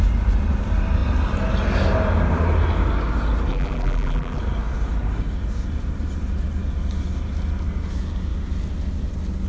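Steady low rumble of a car's engine and road noise heard from inside the cabin, easing off slightly toward the end.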